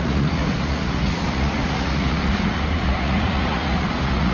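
Steady rumble of road traffic from a nearby highway, with a faint engine hum under an even wash of noise.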